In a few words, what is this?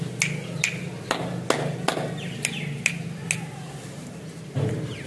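taps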